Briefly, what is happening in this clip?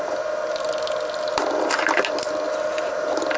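Chopsticks whisking a wet batter of flour, water and egg in a bowl. Soft wet squishing with scattered light clicks, over a faint steady hum.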